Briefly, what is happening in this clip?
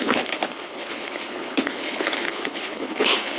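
Paper wrapping crinkling and rustling as a bag is unpacked.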